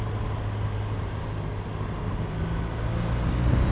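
BMW R1200RT's flat-twin boxer engine running steadily as the motorcycle is ridden, getting louder near the end.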